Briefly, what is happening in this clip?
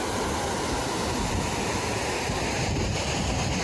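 Water pouring over a wide stepped stone waterfall: a steady, even rushing.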